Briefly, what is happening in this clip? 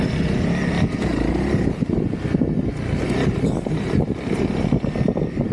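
Honda CRF300L trail bike's single-cylinder four-stroke engine running steadily as the bike is ridden along a dirt track.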